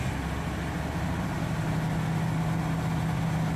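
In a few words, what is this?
truck engine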